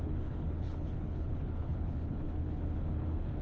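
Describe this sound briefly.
Heavy rigid truck's diesel engine running steadily at highway speed, heard from inside the cab with tyre and road noise, and a few faint clicks.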